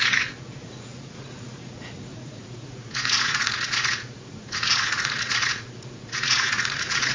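A small plastic box of Tic Tac mints shaken three times, the mints rattling inside in bursts of about a second each.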